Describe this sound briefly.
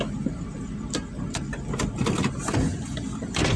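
Car idling with a low steady hum, under scattered sharp clicks and rattles from inside the cabin.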